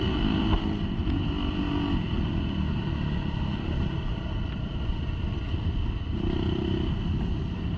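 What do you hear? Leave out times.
Dirt bike engine running under way, heard from the rider's own bike.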